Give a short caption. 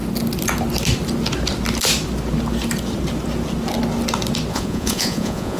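A person eating oven-baked lobster tail close to the microphone: irregular crunching bites and chewing.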